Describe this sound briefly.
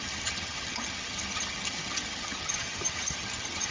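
Sorrel Quarter Horse gelding ridden at an easy gait on soft arena dirt.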